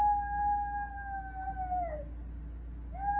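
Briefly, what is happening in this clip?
Small dog howling.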